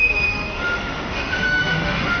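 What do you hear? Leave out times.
Steel tram wheels squealing on curved track as a Vienna low-floor tram runs through a bend. Several thin, high squeals overlap and shift pitch over a low rumble.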